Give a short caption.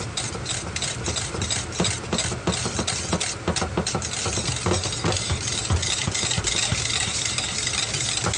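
Stainless steel wire whisk beating thick hot-process soap batter in a slow cooker crock.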